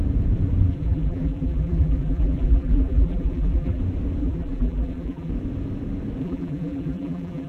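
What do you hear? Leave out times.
Car's low, steady road rumble heard from inside the cabin while driving.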